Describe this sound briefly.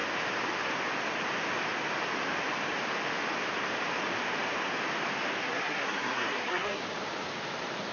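Steady rushing outdoor noise, such as moving water or wind in the forest, with no distinct events.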